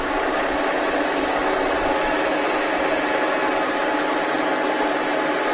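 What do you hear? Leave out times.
Brown & Sharpe No. 2 milling machine with its vertical attachment running, spinning a boring head at about 400 RPM: a steady mechanical hum with several steady tones.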